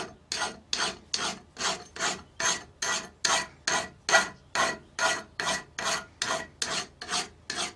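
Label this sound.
metal file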